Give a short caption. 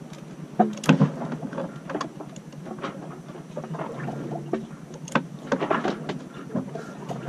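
Plastic Rubik's cube clicking and clacking as its layers are turned by hand, in short irregular bursts.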